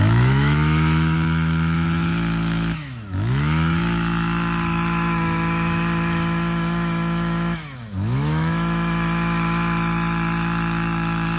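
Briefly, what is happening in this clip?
Mitsubishi TL23 23cc two-stroke brush cutter engine running.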